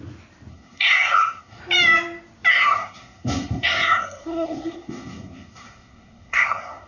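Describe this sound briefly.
A domestic cat meowing over and over.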